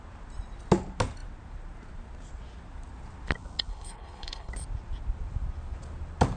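Thrown tomahawks striking a wooden target board: a sharp double knock about a second in, another strike midway and a third near the end.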